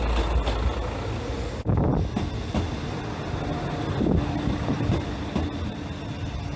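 Mizushima Rinkai Railway diesel railcar running slowly past, its engine rumbling and its wheels clacking over rail joints a few times. A sharp thump about one and a half seconds in.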